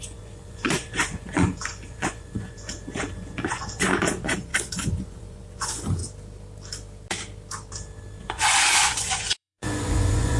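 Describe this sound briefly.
Metal spoon clicking and scraping against a plastic tub during mixing.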